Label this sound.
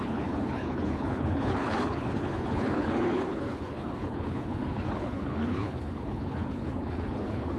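race car engine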